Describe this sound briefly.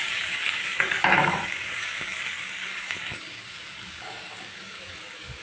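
Chopped tomatoes hitting a hot kadai of onion, ginger and garlic frying in butter.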